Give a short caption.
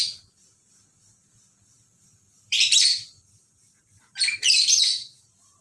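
Small pet parrot giving high, harsh calls.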